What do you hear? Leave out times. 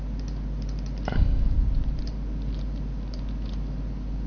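Scattered clicks of a computer mouse and keyboard at a desk as the user tries to get a stuck dialog to respond.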